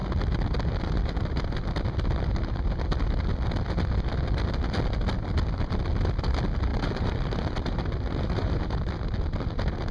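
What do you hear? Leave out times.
Motorcycle riding at road speed: heavy wind rush on the microphone over the steady drone of the bike's engine.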